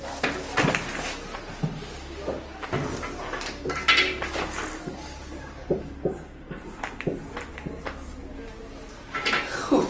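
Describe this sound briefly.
Marker writing on a whiteboard.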